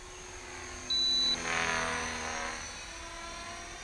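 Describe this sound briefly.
Steady wind rumble on the microphone.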